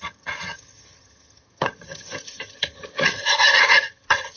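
Metal spoon scraping and pushing a lump of butter around a non-stick frying pan while the butter sizzles as it melts, with a few knocks of the spoon against the pan. The scraping and sizzling are loudest about three to four seconds in.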